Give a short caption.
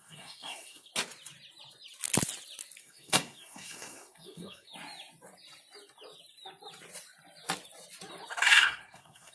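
Hungry quail calling over and over with short, falling chirps, which the keeper takes for scolding him for feeding them late.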